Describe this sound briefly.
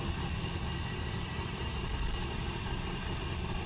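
The twin-turbocharged 9-litre V10 of a Dodge Viper idling steadily.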